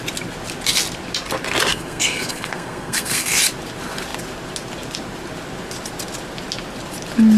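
Small paper pepper packets being torn open, crinkled and shaken over a pizza slice: scattered short rustles and tearing noises, the longest about three and a half seconds in. Near the end, a short hummed "mm".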